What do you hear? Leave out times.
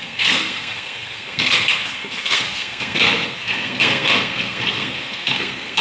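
Aluminium sliding window being worked on at its lock with a screwdriver: about a dozen sharp metal clicks and knocks at irregular intervals, over a steady hiss.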